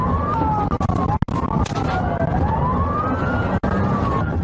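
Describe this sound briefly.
Police car siren wailing.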